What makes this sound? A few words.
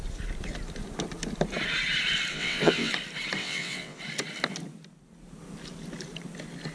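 fishing reel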